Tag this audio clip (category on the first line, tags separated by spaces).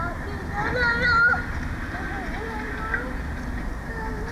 Soundscapes > Nature
phenological-recording raspberry-pi field-recording alice-holt-forest nature soundscape Dendrophone sound-installation artistic-intervention weather-data modified-soundscape natural-soundscape data-to-sound